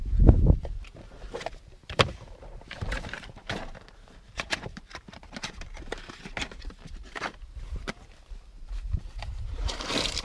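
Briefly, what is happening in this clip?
12-gauge shotgun shots at a dove hunt.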